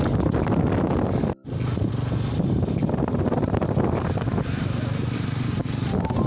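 Engine and wind noise of a moving vehicle heard from a passenger's seat, a steady low rumble. The sound cuts out briefly about one and a half seconds in.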